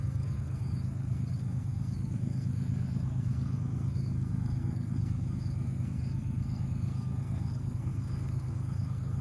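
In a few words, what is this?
insects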